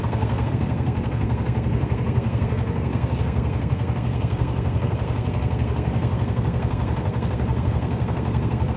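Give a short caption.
Engine of a motorized wooden river boat running steadily at close range with a fast, even pulse.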